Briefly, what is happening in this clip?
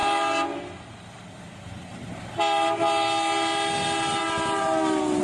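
ALCO WDG3A diesel locomotive sounding its multi-tone horn as it approaches: six blasts, short and long.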